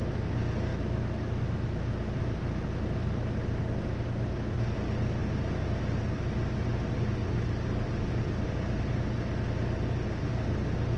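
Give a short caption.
Tractor-driven Farmhand 840 grinder-mixer running: a steady, loud mechanical drone with a strong low hum.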